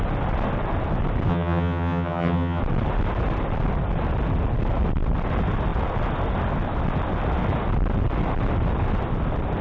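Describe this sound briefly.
Wind buffeting the microphone of a camera riding on a moving bicycle: a loud, steady, low rumble.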